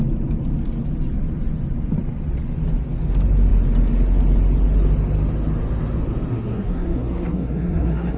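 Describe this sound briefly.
Car cabin noise while driving: engine and tyre road noise heard from inside the car, a steady low rumble.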